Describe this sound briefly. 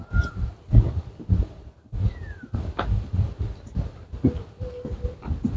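Footsteps in rubber boots on a grassy, overgrown path, an irregular run of soft thuds. A few brief animal calls break in.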